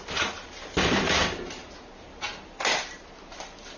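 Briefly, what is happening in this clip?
Handling of a computer case: scattered clicks and knocks of panels and parts being moved.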